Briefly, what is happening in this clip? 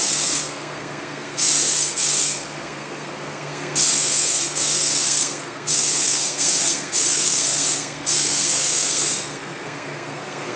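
Gravity-feed paint spray gun laying on base coat.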